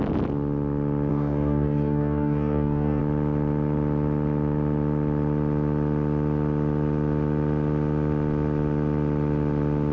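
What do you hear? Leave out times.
Motorcycle engine running at cruising speed while riding, a steady drone.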